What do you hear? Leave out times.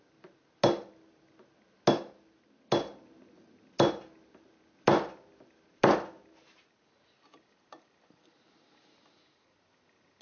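A hammer tapping thin wood shims into the gap between a wooden table-leg post and its socket to wedge a loose joint tight.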